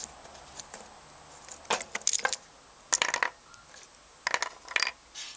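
Stacked steel transformer core laminations clinking together and against a workbench as they are handled and set down, in three quick clusters of clinks over the second half.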